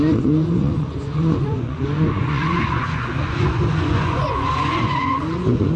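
BMW M4's twin-turbo inline-six revving hard while drifting, its revs rising and falling quickly again and again as the throttle is worked. Tyres squeal in swells as the car slides.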